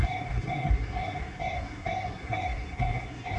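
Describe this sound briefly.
A Japanese railway level-crossing warning bell rings steadily and without pause. Under it, the diesel engine of a JR Shikoku 2000 series railcar rumbles and grows louder as the railcar approaches.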